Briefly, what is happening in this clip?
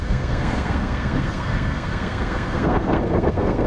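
Wind rushing and buffeting over the microphone of a camera riding on a moving bicycle: a steady noisy rumble with no distinct events.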